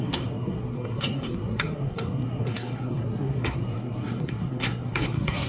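Close-miked chewing and mouth sounds while eating: irregular soft wet clicks and smacks, a few per second, over a low steady hum.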